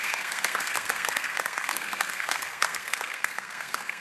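Audience clapping, many hands at once, tapering off a little near the end.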